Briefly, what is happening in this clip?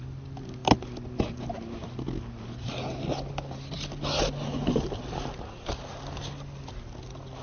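A parcel being opened by hand.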